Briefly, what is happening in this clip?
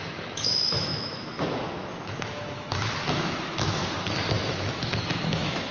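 Futsal ball being kicked and bouncing on a hard sports-hall floor, irregular thuds, with short high squeaks of trainers on the floor several times.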